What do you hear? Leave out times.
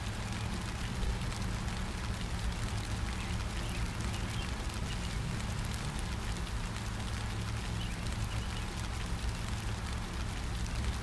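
Steady rain falling, an even patter of drops over a low rumble.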